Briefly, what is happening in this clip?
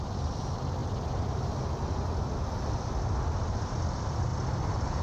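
Insects buzzing steadily in a summer field, swelling and fading slowly, over a low steady rumble.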